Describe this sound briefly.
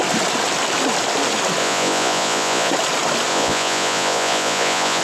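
A shallow stream running over rocks, a steady, even rush of water.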